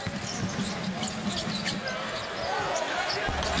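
Arena crowd noise with a basketball being dribbled on a hardwood court. A low thump comes about three and a half seconds in.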